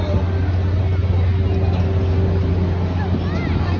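Steady low mechanical hum of a fairground swing ride's machinery running, with faint voices near the end.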